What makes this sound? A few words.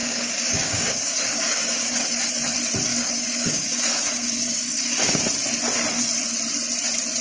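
water tap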